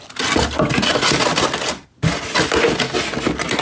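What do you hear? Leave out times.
Rustling and small clicks and knocks as the parts and packaging of a knife-sharpening kit are handled and fitted back into their box.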